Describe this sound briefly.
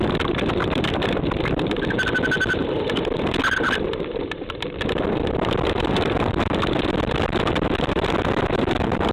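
Continuous loud rumble and wind buffeting on an onboard camera riding a mountain bike fast down a dirt trail, the tyres and rattling mount running without a break.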